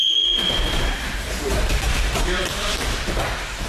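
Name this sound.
signal tone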